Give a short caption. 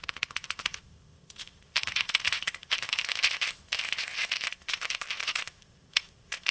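Typing on a Yunzii AL75 aluminium keyboard: rapid runs of key clacks broken by short pauses. The keyboard has factory-lubed Yunzii Cocoa Cream V2 linear switches and doubleshot PBT keycaps on a gasket-mounted polycarbonate plate, with only case and plate foam fitted (no PE foam or PET switch film). It sounds clean and clacky.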